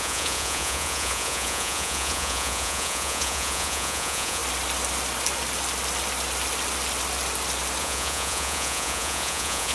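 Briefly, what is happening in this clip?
Steady rain, an even hiss throughout.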